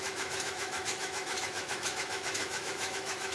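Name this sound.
machine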